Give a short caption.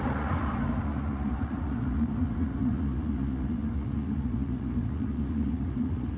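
Jet engines of a three-engined FedEx cargo jet at taxi idle.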